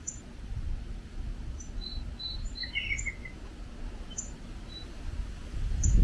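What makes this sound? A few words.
bird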